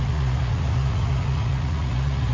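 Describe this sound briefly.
Honda CBR650R's inline-four engine idling steadily, with no revving.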